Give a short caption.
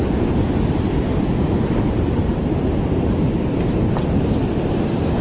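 Sea surf breaking and washing over rocks, with wind buffeting the microphone.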